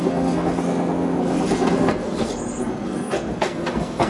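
Passenger train heard from on board: a steady low hum that stops about two seconds in, a brief high wheel squeal, then wheels clicking over rail joints several times near the end.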